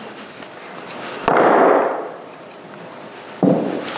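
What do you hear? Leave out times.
Metal tools and valve parts clanking on a workbench while a nut is worked off a tractor hydraulic valve.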